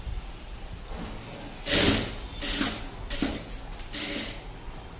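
Cloth rustling in several short bursts as embroidered dress fabric is shifted and laid out by hand at a sewing machine, over a low steady hum.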